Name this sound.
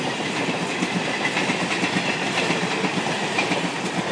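train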